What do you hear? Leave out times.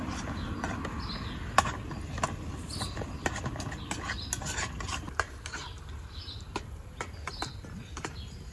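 Small birds chirping in the background of an outdoor cooking scene, with occasional clinks and knocks of pots and cooking utensils, the two sharpest coming late. A low steady rumble lies underneath.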